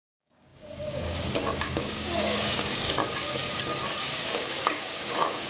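Chopped onions and green chillies sizzling in hot oil in a pressure cooker pot while a metal spoon stirs and scrapes through them, with a few light clicks. The sizzle starts about half a second in and then runs steadily.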